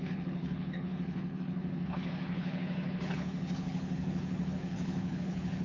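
A boat's engine running with a steady low hum, with a few faint ticks over it.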